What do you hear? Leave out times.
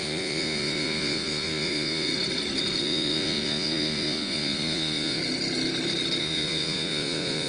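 1987 Kawasaki X2 stand-up jet ski's two-stroke twin engine running steadily out of the water on its trailer, cooled by a garden hose.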